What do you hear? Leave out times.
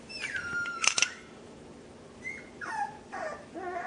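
Miniature American Shepherd puppies whining and whimpering, a run of quick calls each falling in pitch.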